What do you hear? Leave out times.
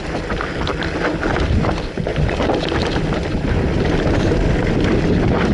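Mountain bike riding downhill on a dry, rutted dirt singletrack: a steady rush of wind and tyre noise, broken by frequent sharp knocks and rattles from the bike as it goes over rocks and bumps.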